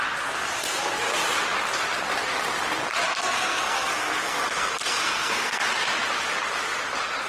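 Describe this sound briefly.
Ice hockey in play: a few sharp cracks of sticks striking the puck and the puck hitting the boards.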